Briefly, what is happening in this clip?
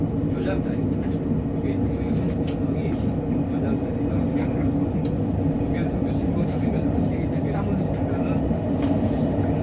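Steady low rumble inside the passenger car of an SRT high-speed train (a KTX-Sancheon-type trainset) pulling out of a station, with a constant hum from its running gear and motors.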